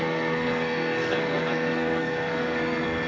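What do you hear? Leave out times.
Jet airliner's engines at takeoff power, heard from inside the passenger cabin during climb-out just after takeoff: a steady drone with a steady humming tone.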